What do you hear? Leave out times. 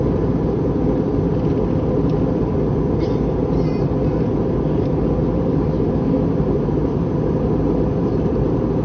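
Steady, deep cabin rumble of an Airbus A321 airliner on approach: engine and airflow noise heard from inside the passenger cabin, with a faint steady whine above it and a few faint ticks.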